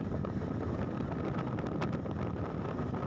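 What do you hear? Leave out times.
Steady road and wind noise of a vehicle driving at highway speed, with wind buffeting the microphone at the side window and a steady high whine.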